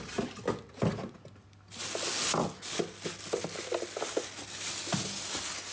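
Thin clear plastic bag rustling and crinkling as it is pulled off a small electric omelette maker, with a few knocks from the appliance being handled. The rustling is loudest from about two seconds in.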